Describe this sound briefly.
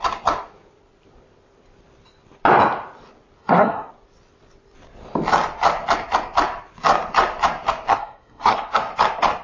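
Kitchen knife chopping fresh parsley on a wooden cutting board.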